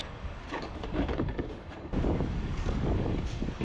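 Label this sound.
angle grinder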